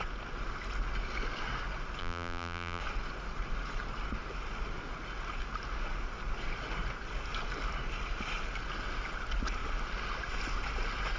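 River current rushing and lapping against a kayak hull, with the paddle blades dipping and splashing now and then.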